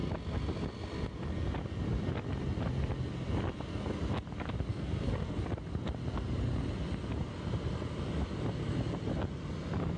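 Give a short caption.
Engine and road noise of traffic moving at speed, heard from just behind a coach bus.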